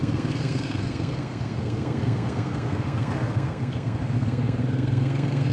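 An engine idling steadily with a low, even rumble, heard from inside a car.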